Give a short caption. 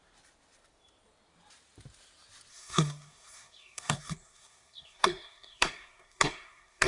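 Wooden stake being driven into the ground with a mallet.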